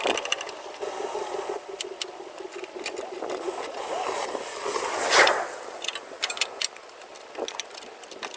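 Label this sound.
hand work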